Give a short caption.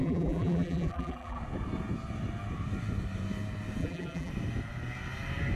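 Distant 125 cc two-stroke kart engines buzzing around the circuit, their pitch drifting up and down as the karts accelerate and slow for the corners.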